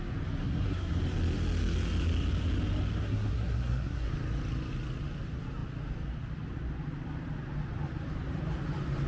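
Busy city street traffic: cars and motorbikes passing close by with a steady engine-and-tyre rumble, louder about two seconds in.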